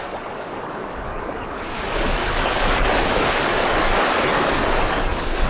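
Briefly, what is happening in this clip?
Small sea waves breaking and washing up a sandy beach.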